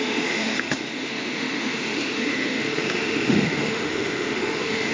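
Electric juicer motor running steadily with juice running out of its spout, and one sharp click about a second in.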